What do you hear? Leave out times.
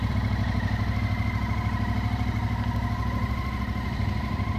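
Yamaha Tracer 700's parallel-twin engine idling steadily.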